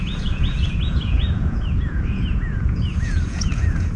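Bird calls: a quick run of short rising chirps in the first second and a half, then a string of short descending notes at about two a second, over a low rumble.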